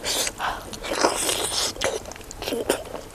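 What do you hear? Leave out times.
Close-up chewing and mouth sounds of a person eating pork curry and rice by hand, with many small smacking clicks and a few louder bites and crunches.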